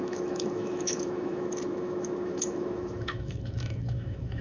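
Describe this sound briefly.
Eggs cracked on a glass bowl and their shells pulled apart by hand: a series of faint crunchy cracks and clicks.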